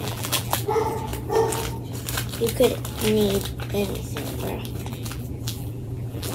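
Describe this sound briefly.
Rustling and crinkling of clothes and bags being handled while packing, with a steady low hum throughout.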